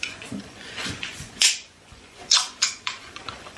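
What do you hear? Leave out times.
Sharp clicks and taps of an aluminium drink can being handled and opened by its ring-pull.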